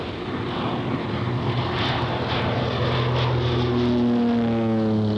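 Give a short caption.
Propeller plane's engine droning, growing steadily louder.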